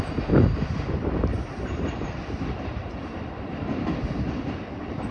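JR East 255 series limited express electric train pulling away, its wheels clacking over rail joints and points with a steady low rumble. One loud knock comes about half a second in.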